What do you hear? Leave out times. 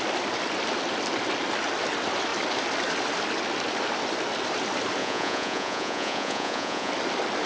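Fast mountain river running over rocks and rapids: a steady, even wash of running water.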